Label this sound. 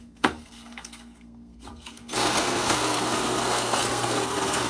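money counter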